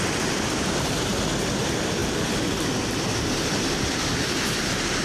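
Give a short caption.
Steady rush of ocean surf breaking and washing up the beach.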